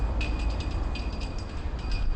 cologne, judengasse, fahnen im wind
abends vor dem kölner rathaus, fahnen flattern im wind, schritte und stimmen flanierender altstadtbesucher
soundmap nrw:
projekt :resonanzen - social ambiences/ listen to the people - in & outdoor
judengasse, vor dem rathaus, September 2008